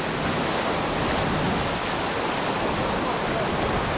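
Surf washing over a rocky reef ledge, a loud steady rush of breaking and draining water, with wind rumbling on the microphone.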